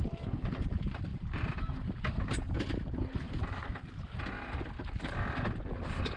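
Sea wind buffeting the microphone on an open outrigger fishing boat, with scattered knocks and rustles from handlines and spools being handled.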